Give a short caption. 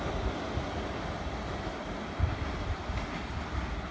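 Two coupled CPH rail motors running away along the track, their engine and wheel noise fading steadily as they recede.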